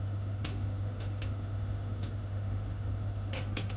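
A few light clicks and taps of a spatula against a pan of simmering soup, over a steady low hum.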